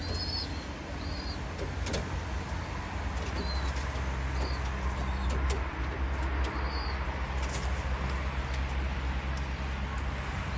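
Racing pigeons cooing, over a steady low rumble, with faint high chirps of small birds now and then.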